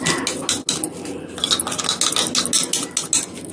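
A spoon scraping and knocking against the inside of a steel mixer-grinder jar as thick ground paste is emptied into a plastic bowl: a run of irregular metallic clinks and scrapes.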